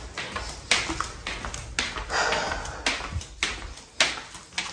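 Footsteps on a hard floor, a sharp tap with each step, about one or two a second, with a brief rustle about halfway.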